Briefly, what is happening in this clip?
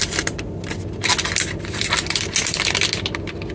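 Kit Kat Mini's metallised plastic wrapper crinkling and crackling as it is torn open and peeled off the bar.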